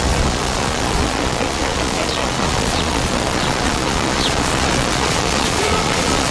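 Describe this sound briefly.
Saddle tank steam locomotive hauling a goods train and approaching. Its steady exhaust and running noise grows gradually louder, with no distinct beat.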